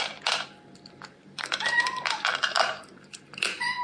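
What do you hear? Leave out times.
Kitten crunching dry kibble from a plastic bowl in quick, clicky bites, and giving three short meows.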